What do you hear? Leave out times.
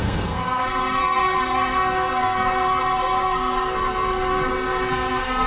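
A heavy truck passes close with tyre and engine noise.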